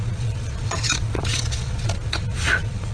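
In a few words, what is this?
craft tools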